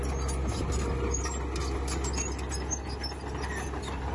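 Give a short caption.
Bulldozer's diesel engine running under changing load.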